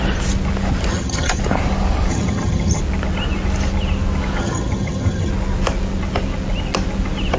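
Three faint, sharp single clicks a few seconds apart over a low, steady hum.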